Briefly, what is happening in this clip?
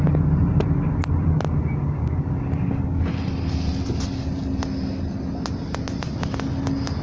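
Car driving along, heard from inside the cabin: a steady low engine hum and road rumble.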